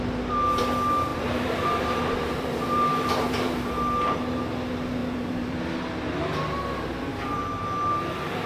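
Loader tractor engine running steadily while its backup alarm beeps about once a second, in a run of four beeps and then two more near the end, as the machine reverses.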